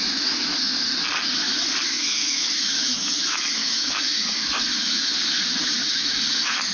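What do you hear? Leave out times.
Bombardier Sea-Doo jet ski engine running at steady speed, a constant drone under the rush of wind and spray on the craft-mounted microphone.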